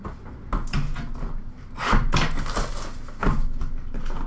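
Hands handling trading card packs and boxes: rustling with a few soft knocks as packs are picked up and set down.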